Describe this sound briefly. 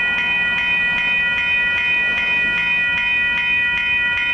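Railroad grade-crossing warning bell ringing steadily, a fast, even run of metallic strokes that keeps on without a break.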